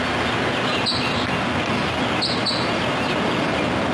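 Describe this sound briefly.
Steady outdoor background noise with a low rumble and hiss, and a bird's short high chirps several times.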